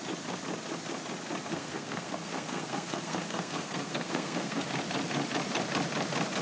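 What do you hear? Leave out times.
A Clipper 2B Special grain and seed cleaner running while cleaning wheat.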